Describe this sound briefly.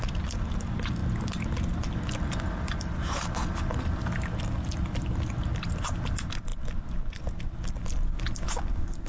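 Close-miked wet chewing and mouth sounds of a person eating noodles in a thick sauce, with many scattered smacks and clicks.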